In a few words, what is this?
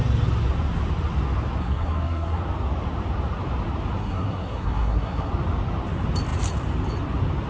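background noise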